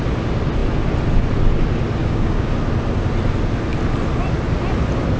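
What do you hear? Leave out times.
Low, steady rumble of a small cargo ship's engine as the ship moves slowly close past.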